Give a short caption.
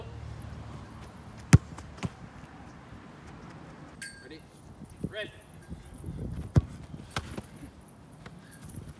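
Soccer ball strikes on a grass training pitch.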